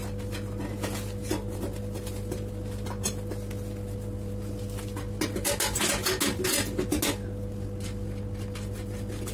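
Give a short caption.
Metal parts clicking and knocking as a home-made sheet-metal bracket on a gas feed nozzle is handled and fitted into a burner opening of a stainless steel stove top. There are a few scattered clicks.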